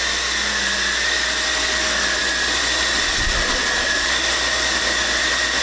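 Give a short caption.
Hoover Air Pro bagless canister vacuum running steadily, picked up by a camera microphone: an even rush of air with a high whine that wavers slightly in pitch.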